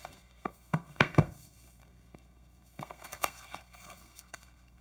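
Boxes and packaging being handled: a few sharp knocks and taps, loudest about a second in, then rustling and lighter taps around three seconds in as a paper shopping bag is handled.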